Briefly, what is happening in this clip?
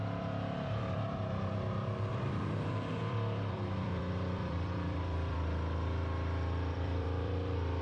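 Modified pulling truck's engine running under full load as it drags a weight-transfer sled.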